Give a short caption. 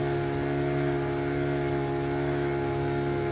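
Motorboat engine running at a steady speed under way, a constant drone whose pitch does not change.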